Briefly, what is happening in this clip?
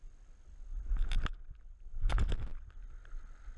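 Lake water splashing and churning around a dog as she wades and swims, picked up by a GoPro in its housing on her back.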